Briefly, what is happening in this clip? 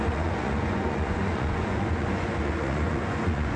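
Football stadium crowd noise: a steady, loud din from the packed stands, with clapping.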